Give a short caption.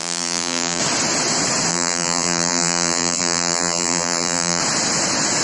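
Waterfall rushing: a steady, even noise of falling water.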